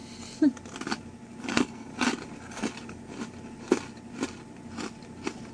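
Crunchy biting and chewing of a hard, dry freeze-dried ice cream sandwich: a sharp crack about half a second in, then steady crunches about twice a second.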